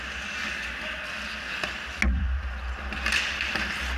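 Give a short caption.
Ice hockey play: skate blades scraping the ice, with scattered clicks of sticks and puck.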